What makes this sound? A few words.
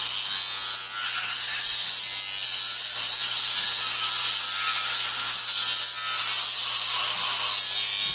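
electric toothbrush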